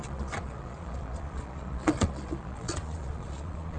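A few light, scattered clicks and taps as a hose clamp is loosened and the air intake duct is worked off the engine, over a steady low rumble.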